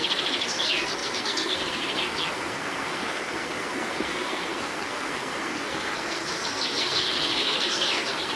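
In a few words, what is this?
birds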